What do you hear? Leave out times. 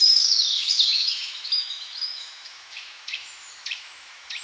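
Small songbirds chirping and singing, with many quick sharp clicks scattered among the calls.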